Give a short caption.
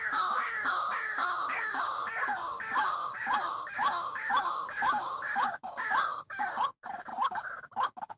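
White-breasted waterhen calling.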